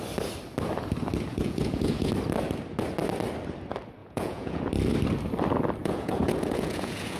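New Year's fireworks going off: a dense run of sharp cracks and pops one after another, with a heavier, longer burst about four and a half seconds in.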